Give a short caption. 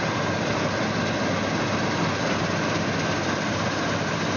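Claas Lexion 740 combine harvester running while harvesting wheat: a steady engine drone under the whine of its threshing machinery.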